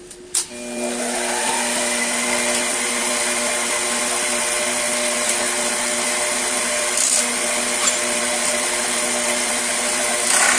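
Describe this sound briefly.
Small benchtop metal lathe's motor starts just after a sharp click and runs with a steady whine. Light cuts scrape now and then across a stack of spinning aluminum discs.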